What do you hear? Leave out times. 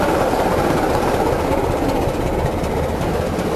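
Class 25 diesel locomotive's Sulzer engine running close alongside, heard from a passing train's open window over the clatter of wheels on rail joints.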